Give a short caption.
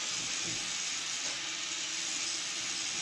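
Steady hiss throughout, with a few faint clicks of metal parts as a sewing machine's hook assembly is handled.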